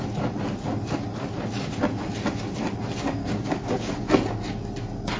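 Knife sawing through a warm, crusty gluten-free millet-and-seed loaf: a run of short crunches and scratchy rasps as the crust breaks, one crunch louder about four seconds in.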